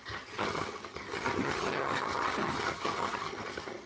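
A cardboard toy box being handled and lifted off a glass tabletop: irregular rustling and scraping with a few sharp knocks, busiest about two seconds in.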